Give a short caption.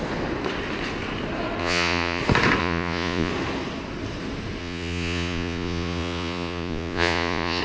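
Ice hockey skates gliding and scraping on the ice in front of the goal, over a steady low rumble.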